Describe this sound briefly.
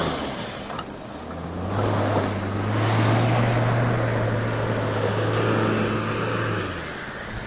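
Mahindra Thar SUV engines revving hard under load while climbing soft sand dunes, in several separate shots.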